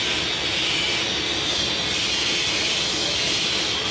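Steady high hiss with no distinct knocks or clicks.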